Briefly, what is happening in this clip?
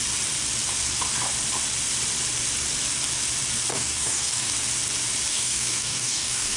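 Beef steak cubes frying in oil on a thin steel griddle, a steady high sizzle.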